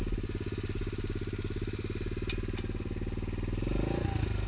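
110cc pit bike's single-cylinder four-stroke engine idling steadily, heard close up from the rider's helmet. It revs up slightly near the end.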